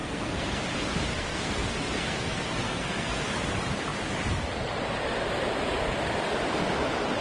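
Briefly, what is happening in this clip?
Small creek waterfall rushing: a loud, steady wash of falling water close by.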